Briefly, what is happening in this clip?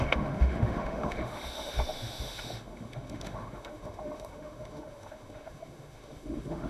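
Scuba diver breathing through a regulator underwater.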